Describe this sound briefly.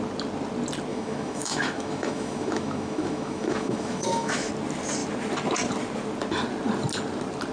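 A person chewing and biting pieces of mango close to the microphone.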